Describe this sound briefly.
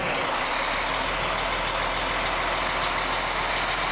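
Caterpillar diesel engine of an International semi truck, just started and idling steadily.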